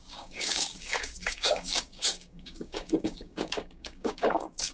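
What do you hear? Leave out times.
A person biting and chewing soft, sauce-dipped giant crayfish tail meat.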